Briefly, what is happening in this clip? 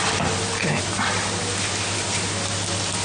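A filleting knife cutting along the backbone of a black sea bream, the blade ticking and scraping faintly over the bones.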